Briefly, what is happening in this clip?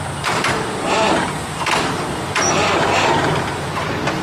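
Sharp metallic clanks and knocks at irregular intervals from hands-on work at the front of an old tractor crane's engine, over a steady low engine hum.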